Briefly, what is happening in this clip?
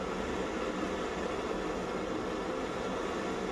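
Pressurized kerosene stove burner running on filtered waste cooking oil, its flame giving a steady rushing noise.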